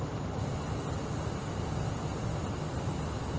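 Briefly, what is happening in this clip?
Steady cabin noise inside an Airbus A319 airliner in flight: a constant rush of airflow and engine hum, with a few faint, steady high-pitched whines on top.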